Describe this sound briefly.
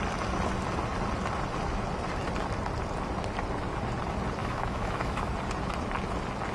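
Vehicle rolling slowly over a rough dirt road: steady road rumble with scattered small rattles and clicks, over a faint low engine hum.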